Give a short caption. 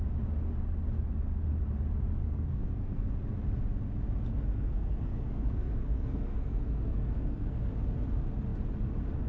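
Steady low rumble of a car driving along a highway.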